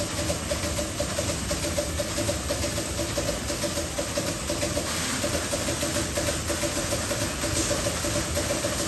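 TRUMPF TruPunch 5000 CNC punching machine at work on sheet metal: a fast, even run of punch strokes over a continuous machine hum.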